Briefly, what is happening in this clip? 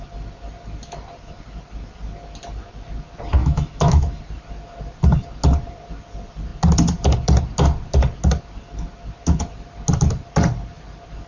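Typing on a computer keyboard.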